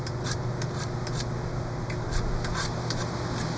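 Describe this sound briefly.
Knife whittling a hardwood arrow foreshaft: short, irregular scraping cuts of the blade shaving wood from one side to straighten a crooked spot. A steady low hum runs underneath.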